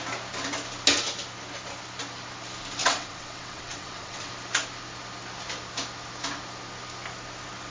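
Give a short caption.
Steady hum of the aquarium's filter and pump running, with irregular short clicks and taps over it.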